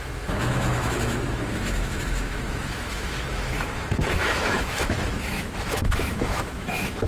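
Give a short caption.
Green cross-line laser level beeping in quick, irregular runs of short high beeps, the warning such levels give when tilted out of their self-levelling range.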